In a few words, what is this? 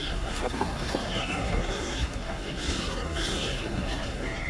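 bird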